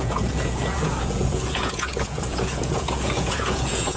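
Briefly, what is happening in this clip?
Automated motor assembly machine running: a steady low hum under frequent clicks and knocks from its moving parts.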